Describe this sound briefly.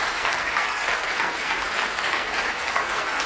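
Loud, steady applause from a large audience clapping together, a standing ovation at the close of a speech.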